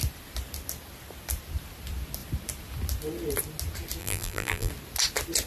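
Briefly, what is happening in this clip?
Scattered soft clicks and ticks from a budgerigar's beak.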